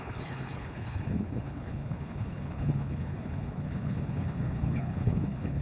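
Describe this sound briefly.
Highway traffic passing steadily.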